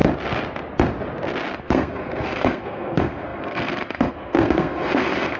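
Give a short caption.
Aerial fireworks going off.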